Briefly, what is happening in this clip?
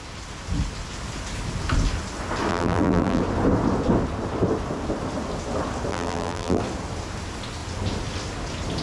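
Kawasaki 1100 two-stroke triple jet ski engine running steadily.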